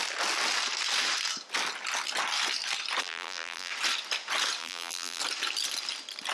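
Clear plastic bag of Q-BA-MAZE plastic maze pieces crinkling and crackling as it is handled and pulled open, with many small clicks. It starts a moment in and goes on busily throughout.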